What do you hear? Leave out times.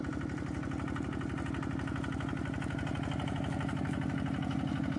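Engine of a 'cào cào' paddy-field land-leveling machine running steadily as it drags its leveling board through flooded mud. It grows steadily louder as the machine comes closer.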